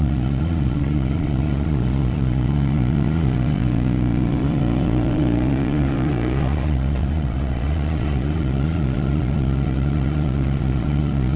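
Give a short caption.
Harley-Davidson Fat Boy Lo's air-cooled V-twin running under way.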